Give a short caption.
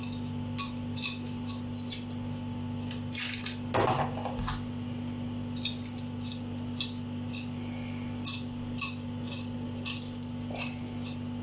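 Light, irregular clicks and taps of garlic cloves being handled and prepared at the kitchen counter.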